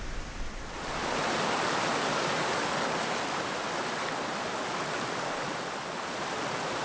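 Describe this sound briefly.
Fast-flowing rocky stream rushing and churning white over boulders.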